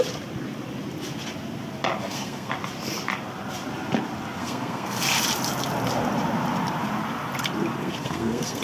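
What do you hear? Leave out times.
Fresh water splashing in and out of an open camera water housing as it is rinsed and emptied into a plastic tub, in three short spells, with clicks and knocks from the housing being handled.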